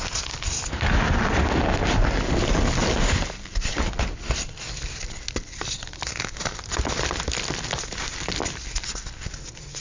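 Hands crushing powdery gym chalk: a dense, gritty crunch from about a half to three and a half seconds in. Then sharp cracks and crackles as a chalk block is pressed and breaks apart, with the loudest snaps in the second half.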